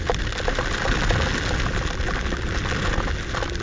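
A Honda Vario 125 scooter ridden through heavy rain: a steady rush of wind and rain over the scooter's running engine, with scattered sharp taps of raindrops striking the camera.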